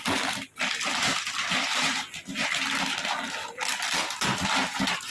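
Silver plastic bag wrapped around an amplifier crinkling and rustling as hands pull at it, coming and going with short breaks.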